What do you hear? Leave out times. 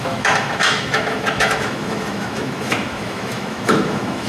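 Scattered light clicks and knocks, irregular and spaced out, as a car's fan shroud is handled and worked into place against the radiator and its fasteners are fitted.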